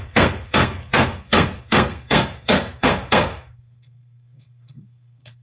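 A hand hammer striking in a steady rhythm, about ten blows at a little under three a second, nailing a new wooden wall panel in place; the blows stop a little after halfway. A low steady hum runs underneath.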